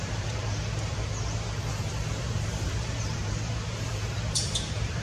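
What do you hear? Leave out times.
Steady outdoor background noise, a hiss over a low hum.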